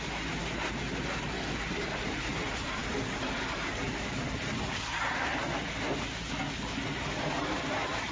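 Pressure washer lance spraying a high-pressure jet of water against a metal box under a truck's frame: a steady hiss of spray and spatter on the steel.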